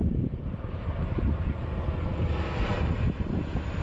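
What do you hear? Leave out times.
Twin-turboprop airliner passing low on its landing approach.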